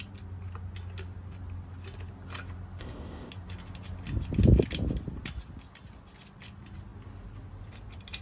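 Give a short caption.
Small clicks, ticks and rattles of parts being handled while a muffler and its cover are fitted to a two-stroke brush cutter engine and screwed on, over a steady low hum.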